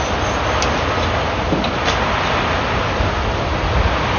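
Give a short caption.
Steady background hiss with faint rustling and a few light clicks as wires and small plastic crimp connectors are handled.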